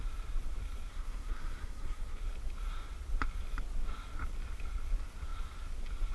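Steady low rumble of wind buffeting a bicycle-mounted camera's microphone, with a faint steady hum higher up and a couple of sharp clicks about three seconds in.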